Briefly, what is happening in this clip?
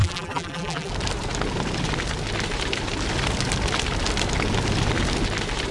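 Sound of a large fire burning: steady crackling over a low rumble.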